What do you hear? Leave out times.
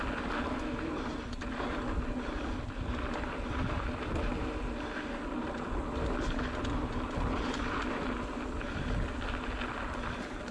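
Mountain bike riding down a dirt trail: tyres rolling and the bike rattling over the ground, with wind on the microphone. Over it runs a steady buzz, the Hope rear hub's freehub ticking as the bike coasts.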